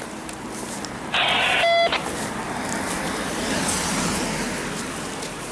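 A car passing on the street, its noise swelling to a peak about three and a half seconds in and then easing off. About a second in comes a short burst from a two-way radio with a brief beep.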